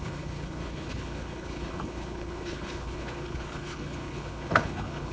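Steady low engine hum, with one sharp knock about three-quarters of the way through.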